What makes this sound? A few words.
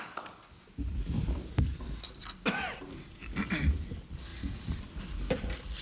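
clapping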